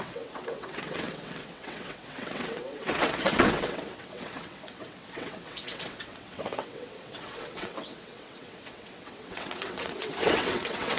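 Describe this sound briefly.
Small forest birds at a winter lard feeder giving short high chirps and whistles.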